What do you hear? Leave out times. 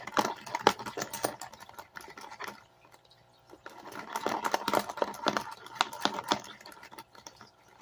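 Water sloshing and swirling in a plastic gold pan, with rapid small clicks, as paydirt is panned. A long continuous spell of panning gives way to shorter bursts with brief pauses between them.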